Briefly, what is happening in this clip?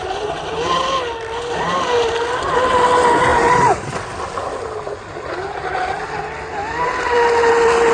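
Pro Boat Blackjack 42 RC catamaran running fast.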